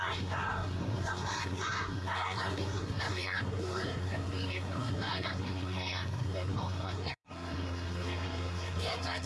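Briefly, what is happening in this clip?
Steady low drone of a car cabin at motorway speed.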